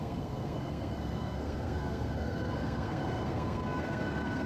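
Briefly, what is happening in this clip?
WAP-7 electric locomotive and coaches of an arriving passenger train running in past at close range, a steadily growing rumble of wheels on rail.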